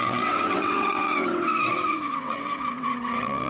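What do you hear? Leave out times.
Chevrolet Corvette C7 Stingray's V8 revving up and down over and over during donuts, with the rear tyres squealing without a break as they spin and smoke.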